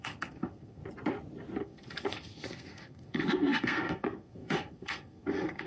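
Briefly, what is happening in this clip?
Small plastic LEGO bricks clicking and clattering in quick, irregular ticks as pieces are picked from a loose pile and pressed together.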